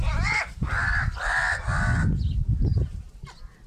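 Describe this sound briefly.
House crows cawing.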